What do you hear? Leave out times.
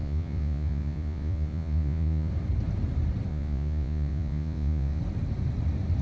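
Distant thunder rumbling on continuously, a steady low rumble like a freight train going by, with no single sharp crack standing out.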